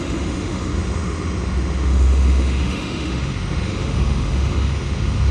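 Robot vacuum cleaner running: a steady whir from its motor and brushes over a low hum.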